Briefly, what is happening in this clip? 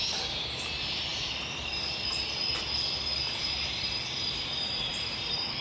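Canaries singing: a continuous stream of high trills and whistles.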